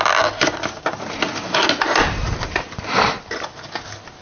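Cardboard retail box being handled and opened: irregular rustling and scraping of the packaging, with one sharp click about two seconds in.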